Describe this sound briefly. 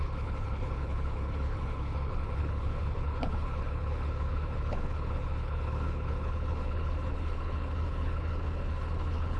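Honda GL1500 Gold Wing's flat-six engine running steadily at low road speed.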